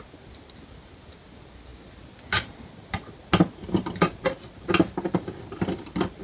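Screwdriver and screw clicking and ticking against the sheet-metal cover of a Quick Disk drive as a screw is set and driven in. One sharp click comes about two seconds in, the loudest, followed by a run of small irregular knocks.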